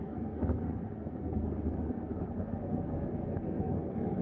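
Steady road and engine rumble of a car driving at freeway speed, heard from inside the cabin.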